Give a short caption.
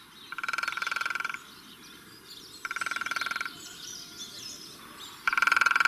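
Birds singing and calling, with chirps and quick trills throughout.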